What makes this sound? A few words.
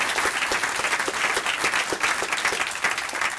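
applause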